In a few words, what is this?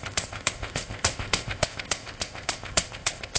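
stationary engine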